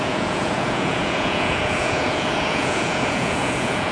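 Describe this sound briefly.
Airbus A320-family jetliner's engines, heard as a steady, continuous rushing noise as the airliner lands and rolls out along the runway.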